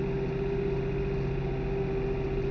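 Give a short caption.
New Holland tractor's diesel engine running steadily while working a field during tillage.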